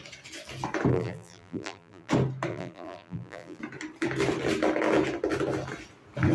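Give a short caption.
Cardboard and plastic packaging of a boxed doll being pulled and torn open by hand: irregular rustling, crinkling and tearing.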